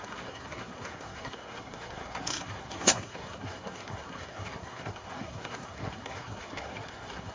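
Vintage single-cylinder air-cooled stationary engine with large spoked flywheels running, with an even low beat of firing strokes. A single sharp click stands out about two and a half seconds in.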